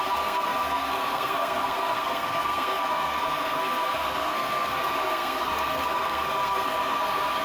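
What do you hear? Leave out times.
Metal lathe running while its cutting tool turns down a step on a large steel disc: a steady whine over the hiss of the cut.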